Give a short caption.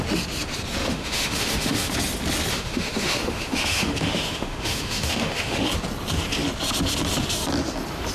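Cleaning cloth wiping and rubbing over the car's plastic dashboard and console, a rough scratchy rustle broken by small clicks and knocks of handling.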